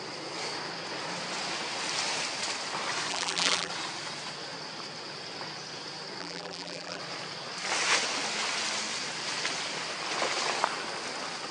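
Forest ambience: a steady rushing background with a constant high insect drone. Leaves and branches rustle in two short swells, about two and a half to three and a half seconds in and again about seven and a half seconds in, as young macaques climb.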